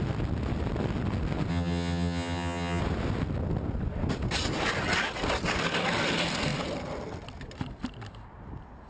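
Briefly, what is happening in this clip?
Car on the road heard through a dashcam microphone: steady road and engine rumble.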